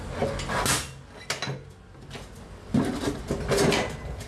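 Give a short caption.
Hand tools and a lever-operated manual tire bead breaker clanking and clinking on metal as a scooter tire is worked off its rim, a string of irregular sharp knocks and clinks.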